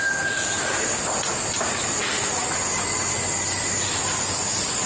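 Insects chirring in a steady, high-pitched drone, with a faint steady tone in the first second and a few faint clicks in the first half.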